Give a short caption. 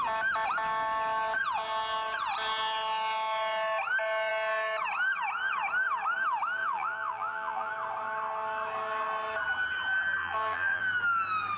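Emergency vehicle sirens from passing fire apparatus, overlapping: fast repeating yelp sweeps over a steady blaring horn tone.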